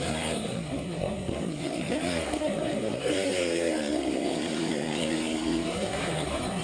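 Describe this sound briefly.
Motocross bike engine running loud, heard from a helmet-mounted camera. Its pitch climbs and drops over and over as the rider accelerates, shifts and backs off around the track.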